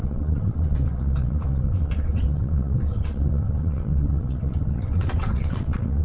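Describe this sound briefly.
A dog nibbling and licking small treat crumbs off a mesh cot.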